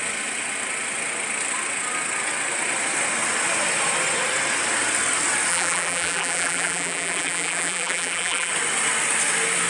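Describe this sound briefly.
Road traffic: car, motorcycle and auto-rickshaw engines running and passing, with a steady high hiss underneath.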